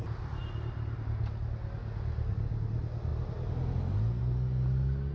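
Motorcycle engine running at steady revs while riding, with wind and road noise. The engine note steps up a little about four seconds in.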